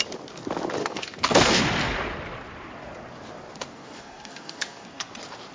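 A single flintlock rifle shot about one and a half seconds in, a sudden loud crack whose echo dies away over the next second and a half. Before it there are a sharp click and a brief clatter.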